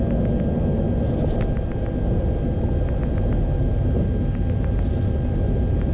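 Beechcraft Bonanza F33's flat-six piston engine running at idle with a steady low rumble, heard in the cabin as the plane rolls out down the runway after landing.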